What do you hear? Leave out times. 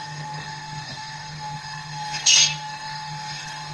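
12-volt popcorn machine running: a steady motor hum with a faint steady whine.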